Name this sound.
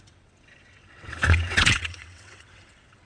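splash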